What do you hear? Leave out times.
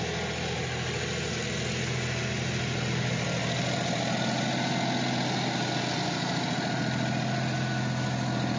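John Deere 5045 D tractor's three-cylinder diesel engine running steadily while the tractor pushes and levels soil with a front dozer blade.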